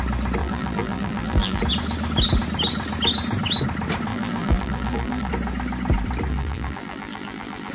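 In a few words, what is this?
engine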